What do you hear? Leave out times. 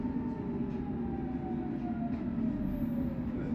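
Berlin S-Bahn class 482 electric train's traction drive whining over the steady rumble of the car as it brakes into a station.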